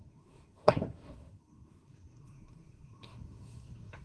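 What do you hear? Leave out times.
Ryobi cordless impact driver driving screws into a wooden planter box.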